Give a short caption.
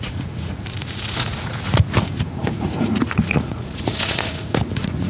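Soft steamed Chinese flower buns (kkotppang) being pulled apart and unrolled by hand: the soft dough tears in several soft bursts.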